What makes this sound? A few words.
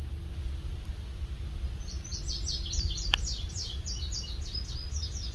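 songbird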